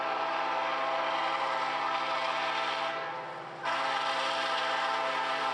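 Multi-note air horn of an approaching Union Pacific SD70ACe freight locomotive. It sounds a long blast, several notes held together, that fades off about three seconds in. Half a second later a second long blast starts abruptly and holds.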